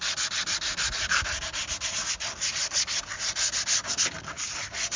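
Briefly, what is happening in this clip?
Sandpaper rubbed by hand over the bare wooden stock of an old pellet gun, a continuous rasping hiss of quick back-and-forth strokes.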